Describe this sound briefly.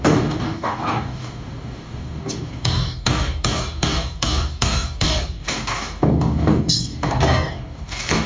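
Hand tool chipping and prying fiberglass and foam off an overhead hull surface: a run of sharp, irregular knocks and cracks in quick clusters, over a low steady hum.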